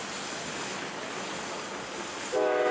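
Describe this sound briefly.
Passenger cars of a departing train rolling along the rails with a steady rush.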